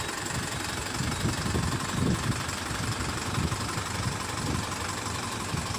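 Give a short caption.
An engine idling steadily, with irregular low rumbles over it.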